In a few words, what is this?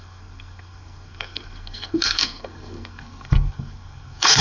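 instant camera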